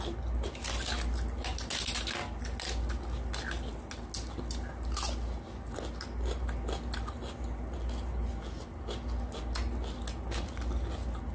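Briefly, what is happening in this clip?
Close-up chewing and mouth smacking of a mouthful of rice and mutton curry eaten by hand, over a steady low hum.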